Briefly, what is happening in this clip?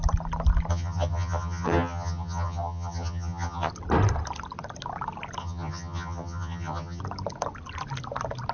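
Small fountain jet in a bird bath, water splashing and trickling steadily into the basin.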